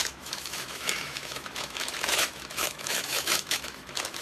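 Brown paper takeout bag crinkling and rustling in the hands as it is opened and rummaged through, in an irregular run of crackles.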